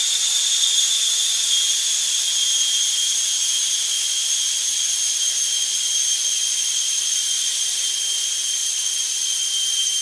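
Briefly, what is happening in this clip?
IG55 (argon-nitrogen) inert-gas fire-suppression system discharging through a silencer. The gas bursts in suddenly and keeps up a loud, steady hiss with a high whistle that slowly sinks in pitch, measured at about 126 dB.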